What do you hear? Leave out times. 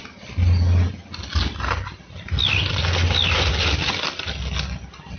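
Dry banana bracts rustling and crackling faintly as they are handled and pressed into place on a mushroom bed, in irregular bursts with short pauses.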